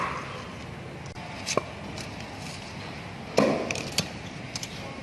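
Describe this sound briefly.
Cleaver chopping a cauliflower on a round wooden chopping board.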